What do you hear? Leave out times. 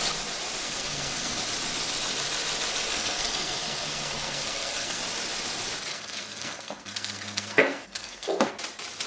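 Lego pneumatic engine running on compressed air, a fast, even mechanical rattle of its pistons and air exhaust driving the truck's gears.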